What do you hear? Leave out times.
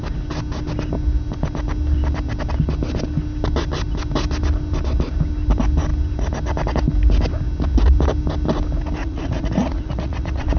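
A paper blending stump, and later a white watercolour pencil, scratching across a black-painted MDF board in many quick, short sketching strokes.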